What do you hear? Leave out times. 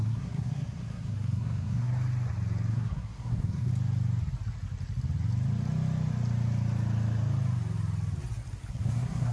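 Kawasaki Teryx KRX 1000 side-by-side's parallel-twin engine crawling over creek-bed rock ledges, its revs swelling and dropping again and again as the driver works the throttle over each obstacle.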